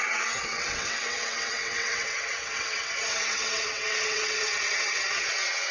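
Pulley wheels of a river-crossing cable car running along the steel cable, giving a mechanical whine of several steady tones that drift slowly in pitch, over the rush of a fast river.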